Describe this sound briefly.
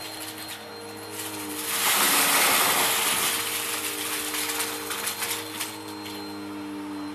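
Bissell CleanView upright bagless vacuum running steadily over a shag rug while it sucks up crunchy debris and bottle caps, which crackle and rattle up into the clear dust cup.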